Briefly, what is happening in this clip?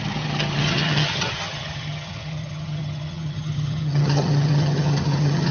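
Engine of a homemade LPG-fuelled Sanedo mini tractor running under a load of sacks as it drives by on a dirt track, its steady note swelling as it comes close.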